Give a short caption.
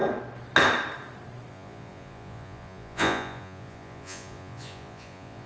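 Eggs being cracked on the rim of a bowl.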